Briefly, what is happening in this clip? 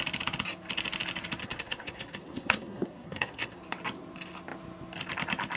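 Chef's knife chopping celery and onion on a wooden cutting board: rapid runs of quick strokes.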